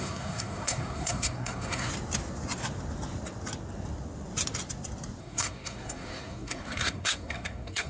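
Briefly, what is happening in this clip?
Stainless-steel panels of a Bushbox Mini folding stove being slotted and clipped together by hand: scattered sharp metallic clicks and clinks, about ten of them at irregular intervals, two of them louder than the rest.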